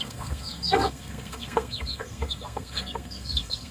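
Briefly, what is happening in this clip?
A brood of young chicks peeping without pause, a rapid stream of short high cheeps, with the mother hen clucking low now and then.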